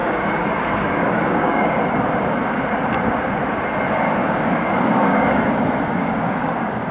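Jet engines of an easyJet Airbus A320-family airliner running steadily as it rolls along the runway: an even rushing noise with a thin, high steady whine.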